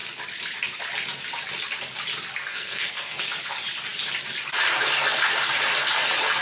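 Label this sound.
bathtub tap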